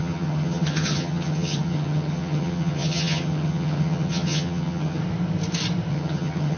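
Leafy wild greens being gathered and torn by hand: a string of short rustling, snapping and tearing sounds at irregular intervals, over a steady low hum.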